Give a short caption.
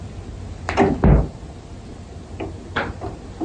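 A few scattered knocks and clicks.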